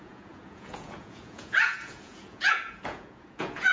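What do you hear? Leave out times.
Pomeranian puppy giving little high barks, its first barks.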